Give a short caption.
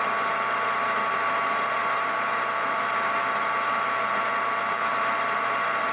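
Metal lathe running steadily with a gear whine while the tool bit takes a light turning pass of about four thousandths along a metal piston.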